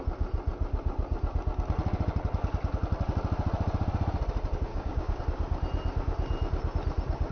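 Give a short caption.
Royal Enfield Bullet 500 EFI's single-cylinder engine running with an even, rapid beat: idling in traffic and pulling away.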